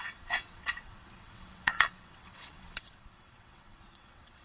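Metal cooking pot clinking and clanking as it is handled, about six light knocks with a short ring in the first three seconds, the loudest about two seconds in.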